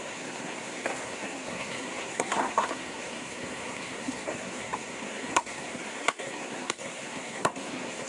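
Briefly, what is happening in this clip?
Steady rushing noise like a nearby stream.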